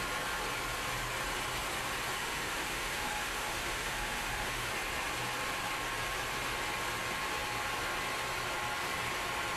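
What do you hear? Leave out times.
Hydraulic power unit of a 1018-ton up-acting press running steadily, its motor-driven pumps giving a constant hum with a few steady whining tones, while the press ram lowers back to the open position.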